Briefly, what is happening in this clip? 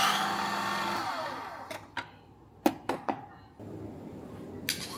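Electric coffee grinder running as it grinds beans.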